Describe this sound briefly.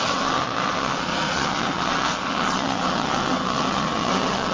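Engine of a wheat and rice reaper machine running steadily under power.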